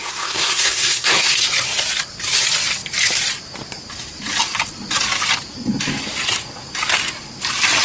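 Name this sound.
crunching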